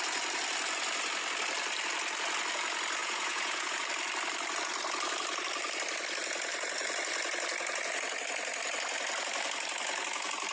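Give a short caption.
Miniature toy diesel engine running steadily with a fast mechanical rattle, driving two small homemade water pumps through rubber-band belts.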